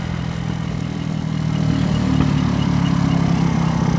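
Dongfang DF50SST scooter's four-stroke engine, big-bored to 88cc and breathing through a GY6 150cc carburettor, running at low throttle as the scooter slows from about 23 to 10 mph. A faint high ticking repeats about four times a second through the second half.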